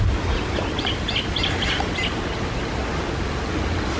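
A small bird chirping: a quick run of about six short, high chirps between one and two seconds in, over a steady low outdoor rumble.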